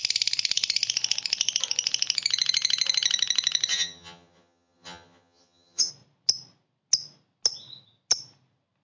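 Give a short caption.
Lovebird ngekek: long runs of shrill, very rapid chattering notes.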